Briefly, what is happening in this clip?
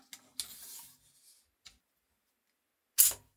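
Light plastic clicks and rattles as a 3D-printed PLA catapult is handled.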